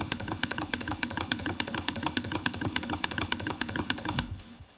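Willcox & Gibbs chain-stitch sewing machine turned by a British-style belt-drive hand crank: a rapid, even ticking of the stitching mechanism that stops about four seconds in.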